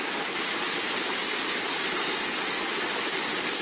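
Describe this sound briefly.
Swollen river rushing and churning through a whitewater standing wave, a steady hiss of water. It jumps abruptly between louder and quieter stretches several times.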